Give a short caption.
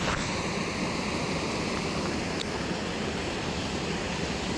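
Steady rush of flowing river water.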